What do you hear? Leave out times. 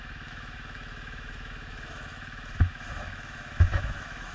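Dirt bike engine running under a helmet camera while riding a rough forest trail.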